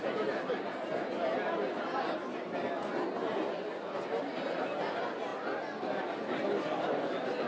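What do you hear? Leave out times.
Indistinct chatter of many people talking at once in a crowded indoor hall, a steady babble of overlapping voices.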